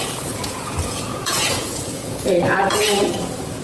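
A spoon stirring beef frying in a stainless steel karahi, with a light sizzle and a scraping burst about one and a half seconds in.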